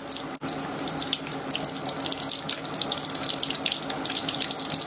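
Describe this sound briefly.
Scored sausages frying in hot oil in a wok.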